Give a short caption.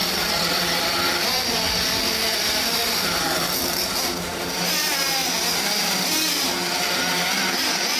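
The small SH .28 glow-fuel nitro engine of a 1/8-scale RC monster truck running under throttle as the truck drives, its high-pitched whine rising and falling with the revs.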